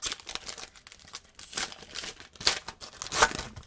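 Foil wrapper of a trading card pack being torn open and crinkled by gloved hands: a series of short rustles, the loudest about two and a half and three and a half seconds in.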